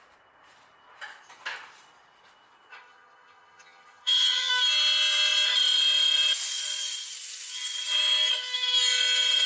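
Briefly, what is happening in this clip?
A few light clicks as the workpiece is clamped.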